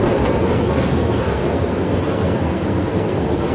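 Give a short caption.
Freight train of tank cars rolling past with a steady rumble, steel wheels clicking over rail joints in bunches.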